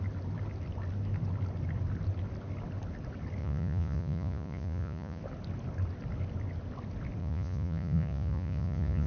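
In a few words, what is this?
glacier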